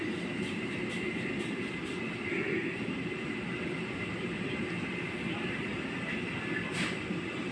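Steady loud roar of kitchen equipment, with a few sharp clicks and clatters over it, the strongest about seven seconds in.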